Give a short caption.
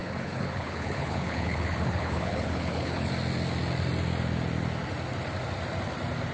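Several farm tractors' diesel engines running together in a slow-moving convoy.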